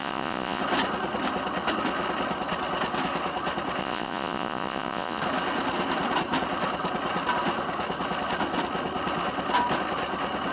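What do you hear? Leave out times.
Rail motorcar (speeder) running steadily at low speed, its small engine droning with frequent clicks and rattles from the car and its steel wheels on the rails.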